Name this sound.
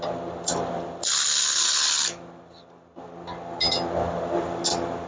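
electric ratchet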